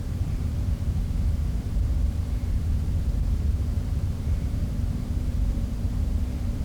inner yard window, Piazza Cornelia Romana, Trieste, Italy - dreams
9 September, 01:25